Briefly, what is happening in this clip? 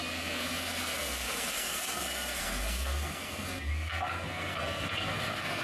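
Heavy diesel earthmoving machinery working: a steady low engine drone that swells now and then, with wavering higher squeals over it and a couple of sharp knocks.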